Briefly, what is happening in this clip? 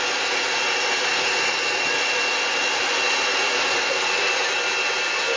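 A few light clicks.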